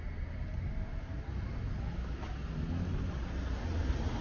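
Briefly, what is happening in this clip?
A car driving past close by on a city street, its engine and tyre noise growing louder late on, over a steady low traffic rumble.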